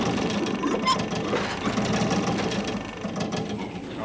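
An old refrigerator running, its motor giving off a fast, even mechanical rattle and hum, with a brief high whine about a second in.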